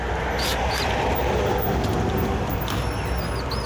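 A handheld electric drill is run briefly to tighten the ignition coil's mounting bolts on a riding mower, with a business card set in the gap to the flywheel as a spacer. A few clicks come near the start, and a few short high squeaks near the end.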